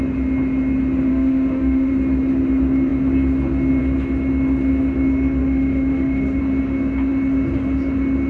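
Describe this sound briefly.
Alstom electric multiple unit's traction motor cooling fans running at speed: a steady hum that creeps slightly higher in pitch, with a fainter high whine above it, over the low rumble of the wheels on the track.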